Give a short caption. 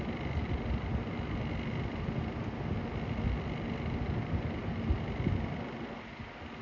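PC case fan running with a steady hum over an uneven low drone, which the owner takes for a worn-out fan bearing.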